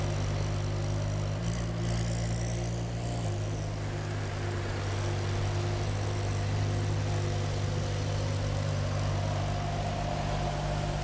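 Ferrari 599 GTO's V12 engine idling steadily, its idle lifting slightly for a couple of seconds near the start before settling back.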